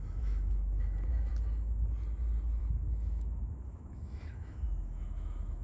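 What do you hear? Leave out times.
A steady, high-pitched chorus of insects, with footsteps on the paved trail at a walking pace and a low rumble on the microphone.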